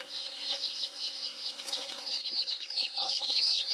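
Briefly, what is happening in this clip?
A flock of chickens: a dense chorus of short high peeping calls.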